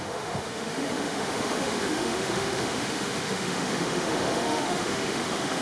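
Crowd applauding, building up over the first second or so and then holding steady.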